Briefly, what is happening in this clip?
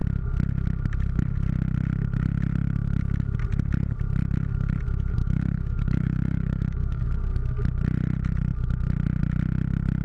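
ATV engine running steadily at low trail speed, with scattered knocks and clatter as it crawls over a rocky trail.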